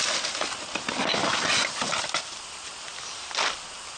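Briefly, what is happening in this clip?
Plastic tarp crinkling and rustling in irregular bouts as someone kneels and shifts on it and lays gear down, with a few sharp knocks and clicks.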